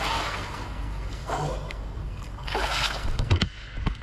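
Water splashing and sloshing as a swimmer strokes through a pool, in surges with each stroke, with a few sharp knocks near the end.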